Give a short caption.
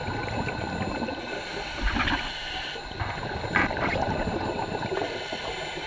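Scuba diver breathing underwater through an OTS full-face mask, heard from under the water.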